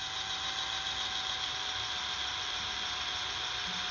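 Black+Decker CD121K 12-volt cordless drill/driver running at a steady speed with a high motor whine, its metal-drilling bit boring through a piece of wood.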